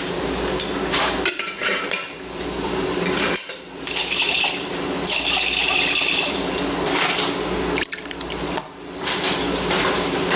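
A spoon working thick tomato sauce into macaroni and ground beef, giving wet squelches, scrapes and clinks against the vessel. A steady low hum runs underneath.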